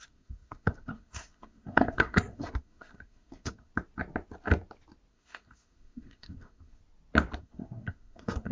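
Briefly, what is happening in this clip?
A thin pointed steel tool scraping, clicking and prying against a small dented brass lighter tank in irregular bursts.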